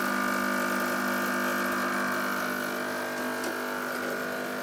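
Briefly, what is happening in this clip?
Espresso machine's pump running during extraction while a shot pours into a cup.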